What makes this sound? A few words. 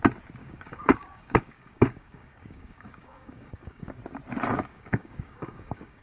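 plastic container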